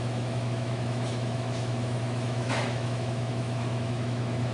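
Steady low machine hum with a few faint steady tones above it, like an appliance or cooling unit running, and a short sharp clatter about two and a half seconds in.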